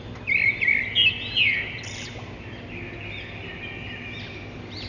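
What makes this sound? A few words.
birds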